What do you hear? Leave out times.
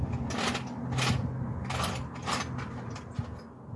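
Scattered light clicks and rattles of parts being handled in a car's engine bay.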